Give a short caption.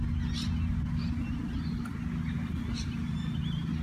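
Outdoor ambience of many short bird chirps and calls scattered over a steady low hum.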